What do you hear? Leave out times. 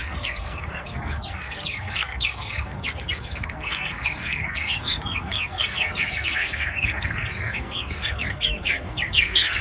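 A colony of purple martins calling at once.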